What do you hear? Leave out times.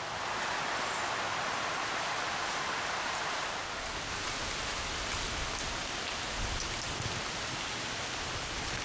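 Wind through dry autumn leaves in the trees, with leaves falling and pattering down.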